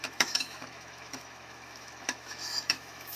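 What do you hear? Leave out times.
A metal spoon tapping and scraping against a small ceramic bowl, about eight short sharp clicks spread through, over a steady low hum.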